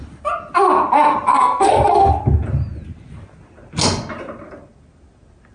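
A burst of laughter, a run of short ha-ha pulses lasting about two seconds, starting about half a second in. A single sharp sound follows near the middle, then it goes quiet.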